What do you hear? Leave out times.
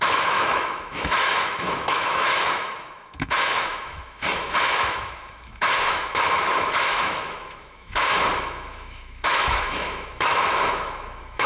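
Gunshots from a 12-gauge pump-action shotgun and other guns firing one after another in an indoor range, each shot ringing out in a long echo off the concrete.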